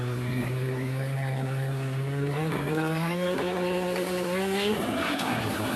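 Drag race car engine held at steady revs at the line, revs climbing in steps, then a rough burst of tyre noise as it launches, and the engine note falls away.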